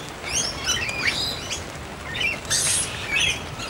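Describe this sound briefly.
A flock of birds calling: short chirping calls in quick runs, several birds overlapping.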